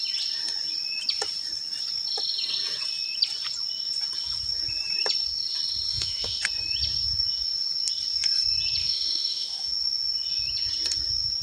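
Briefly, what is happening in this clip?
Insects droning steadily on one high pitch.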